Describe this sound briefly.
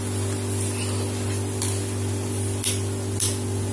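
Sheet of coloured paper crackling as it is rolled tightly around a thin stick.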